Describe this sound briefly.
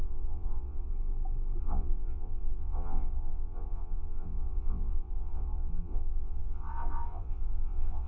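Steady low rumble aboard a small fishing boat.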